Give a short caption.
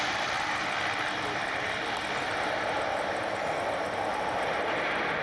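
Airliner on final approach passing close by.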